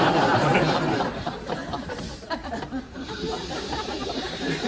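Laughter, loudest at the start and easing off to a quieter, continuing level.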